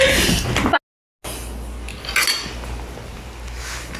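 Spoons and cutlery clinking faintly against plates and bowls during a meal, with a short dead-silent gap about a second in.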